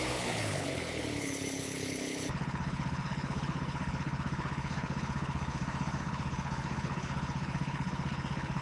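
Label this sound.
sawmill engine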